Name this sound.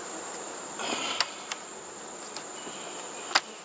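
bee smoker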